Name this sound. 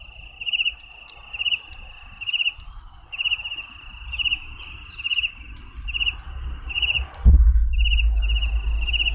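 cricket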